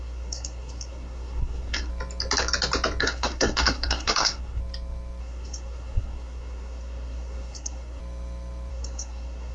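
Typing on a computer keyboard, a quick run of keystrokes lasting about three seconds, with scattered single mouse clicks before and after it and a soft thump about halfway through.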